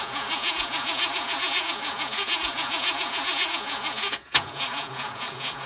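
A car engine running, its pitch wavering in a quick, even pulse. It starts abruptly with a click, is broken by another sharp click about three-quarters of the way through, and stops near the end.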